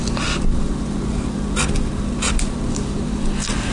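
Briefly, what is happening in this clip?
Pen tip scratching across paper as lines are drawn, with a few faint clicks and a steady low hum underneath.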